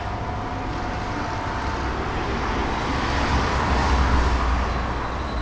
sound of a rotating advertising, entrance of a bookstore, Köln
(Sony PCM D50, Primo EM172)
Köln, Germany, 7 January 2018